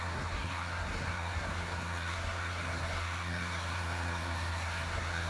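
Tractor engine running steadily with a constant low hum.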